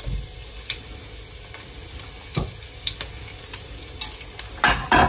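Scattered small pops and ticks of a tempering frying in hot coconut oil in a steel kadai: mustard seeds, urad dal, chana dal and cumin, with dried red chillies being broken by hand into the pan. Two louder cracks come about four and a half seconds in.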